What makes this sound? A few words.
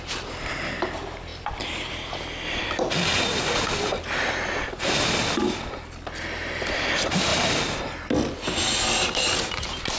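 hand plane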